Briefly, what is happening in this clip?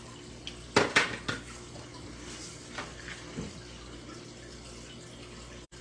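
Hands handling and setting down cardstock on a craft table.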